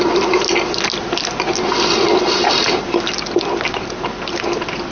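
Plastic spoon stirring saucy pasta in a bowl: faint, irregular clicks and soft wet squelches.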